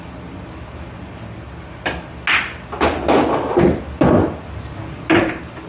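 Pool balls clicking and knocking against one another and the table: about eight sharp clacks over three seconds, starting about one and a half seconds in.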